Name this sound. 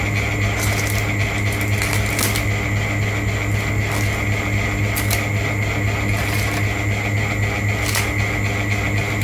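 hum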